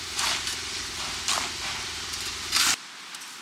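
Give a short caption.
Small steam locomotive hissing steam as it works along the track.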